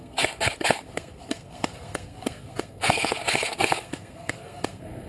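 Airsoft guns firing in quick, irregular shots, with a dense rapid burst about three seconds in; the shooting stops about four and a half seconds in.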